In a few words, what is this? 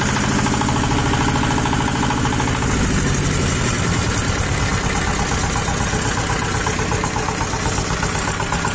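diesel engine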